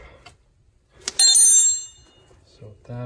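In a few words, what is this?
metal tool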